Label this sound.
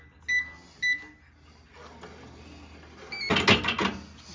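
safe keypad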